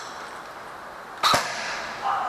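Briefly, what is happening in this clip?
Airsoft gun shots.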